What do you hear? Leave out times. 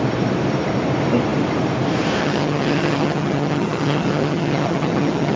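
Steady room tone: an even rushing hiss in a meeting room.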